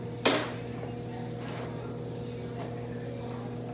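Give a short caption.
Steady low electrical hum.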